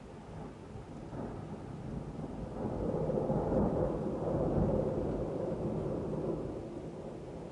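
A long roll of thunder that builds over a couple of seconds, peaks about halfway through and rumbles away near the end, over steady rain.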